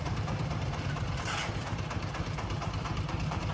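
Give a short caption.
Công nông farm truck's single-cylinder diesel engine idling steadily.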